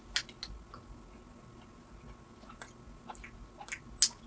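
A person chewing a bite of a soft, cake-like Liver King chocolate bar, quietly, with scattered small clicks and one sharper click about four seconds in.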